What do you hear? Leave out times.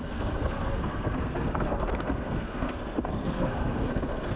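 Mountain bike riding down a dirt singletrack: wind buffets the microphone over the tyres crunching on dry dirt and leaves, with scattered short rattles and clatters of the bike over bumps.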